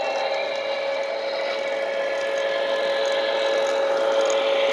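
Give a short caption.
Lionel O-gauge Rock Island GP7 model diesel and its freight cars running past on metal three-rail track: a steady hum with the rumble of wheels on the rails.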